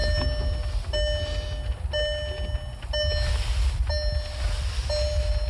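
Car's interior warning chime beeping six times, evenly about once a second, each beep about half a second long, over a low cabin rumble.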